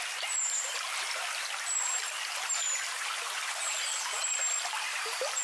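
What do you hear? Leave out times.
A stream of running water trickling steadily.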